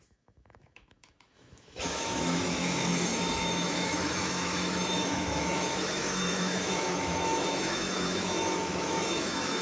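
Dyson V7 cordless stick vacuum with its motorised brush head on a rug. After a few faint clicks it starts abruptly about two seconds in and then runs steadily with a high whine.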